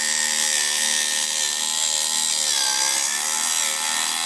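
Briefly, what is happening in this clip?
Homemade table saw driven by a Turnigy brushless RC motor with a small Proxxon blade, running at speed and cutting aluminium: a steady whine with a harsh metal-cutting screech. It first cuts 2 mm aluminium sheet.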